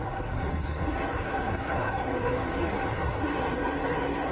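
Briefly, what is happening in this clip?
Locomotive air horn sounding for a grade crossing: two long held blasts of several steady notes.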